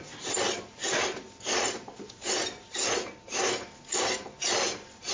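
Hand sprayer squirting kerosene onto the gears of a lathe gearbox to flush out the old oil: faint, short sprays repeated at about two a second.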